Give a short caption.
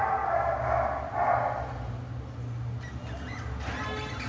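Caged budgerigars chirping over a low steady hum.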